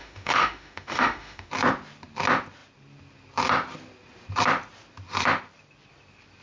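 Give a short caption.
Knife chopping an onion on a wooden cutting board.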